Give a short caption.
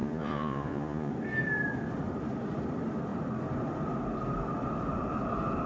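Airliner cabin noise: a steady rushing hum of engines and air.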